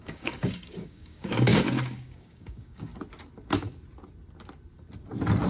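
Clear plastic storage bin being pulled out across a pickup truck bed, scraping and sliding. There is a loud knock about one and a half seconds in, a sharp click about three and a half seconds in, and a longer slide near the end.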